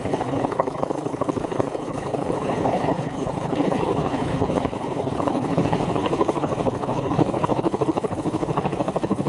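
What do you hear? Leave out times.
Logging helicopter's rotor beating in fast, steady pulses over its engine whine.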